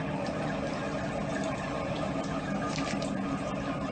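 Bathtub tap running a thin stream of water into the tub, a low steady splashing trickle, with a short click about three seconds in.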